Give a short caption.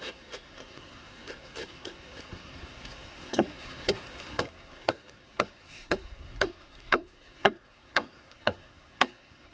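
Small hatchet chopping a wooden spoon blank held against a chopping stump.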